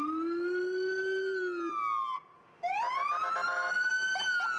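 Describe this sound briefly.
Several emergency-vehicle sirens sounding at once, their wails rising and falling over one another.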